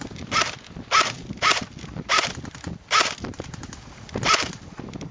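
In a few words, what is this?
airsoft gun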